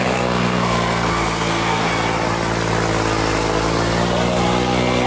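Tractor diesel engines running hard under heavy load in a tractor tug-of-war, a steady loud drone whose note sags slightly in the middle and picks up again near the end.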